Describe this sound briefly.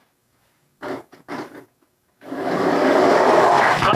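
Toy monster trucks rolling down a plastic drag-race ramp.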